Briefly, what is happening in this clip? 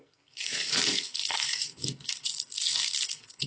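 Metal costume jewelry clinking and rattling as it is handled, a rhinestone chain necklace among it, with many quick metallic clicks and a few duller knocks.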